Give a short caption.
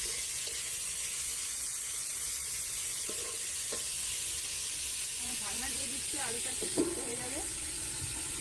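Julienned potatoes frying in hot oil in an iron kadai, a steady sizzling hiss, stirred now and then with a spatula.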